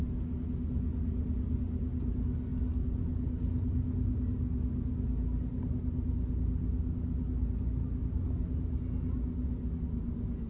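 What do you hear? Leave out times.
Low, steady rumble of a bus engine.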